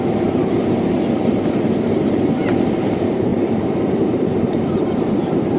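Steady jet engine and airflow noise heard inside a jet airliner's cabin during the descent toward landing.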